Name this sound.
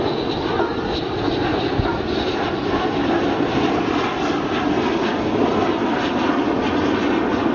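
jet engine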